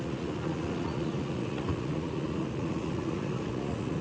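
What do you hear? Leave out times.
JCB backhoe loader's diesel engine running steadily under load while the backhoe digs mud, with a few sharp knocks.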